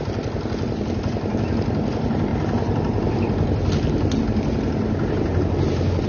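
A small engine running steadily, heard as an even low hum with a couple of steady tones.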